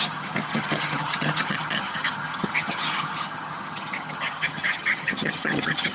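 Boxer dog sniffing and snuffling with its nose down in the grass: a faint, irregular run of short sniffs, with louder ones about one and a half seconds in and again around five and a half seconds in.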